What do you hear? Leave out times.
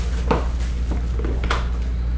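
Clear plastic wrapping crinkling and tearing as trading-card packs are opened, with scattered clicks and taps of cards and hard plastic card holders on the table.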